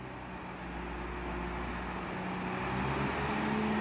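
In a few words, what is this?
tractor engine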